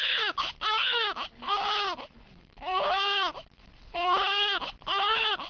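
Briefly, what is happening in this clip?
A baby crying.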